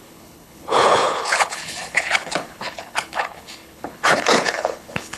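Handling noises from a small book or box: a brief rustle about half a second in, then a run of irregular clicks and taps.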